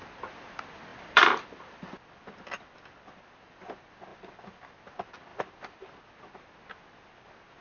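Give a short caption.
Scattered small clicks, taps and knocks of a circuit board and hand tools being handled on a workbench, with a few sharper knocks among them.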